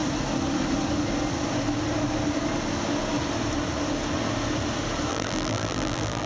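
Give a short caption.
Claas Lexion combine harvester with a corn header running steadily while harvesting maize: a loud, constant drone of the engine and the threshing and header machinery.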